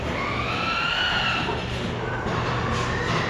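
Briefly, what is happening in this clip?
Feeder pigs being driven along a slatted hog-barn alley with sort boards: rattles and knocks of the metal boards and pens over a steady low hum.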